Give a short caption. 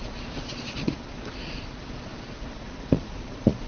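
Dry-erase marker writing on a whiteboard.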